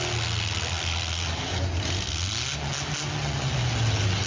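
Demolition derby trucks' and vans' engines running together in a steady loud rumble, one revving up about two and a half seconds in and easing back before the end.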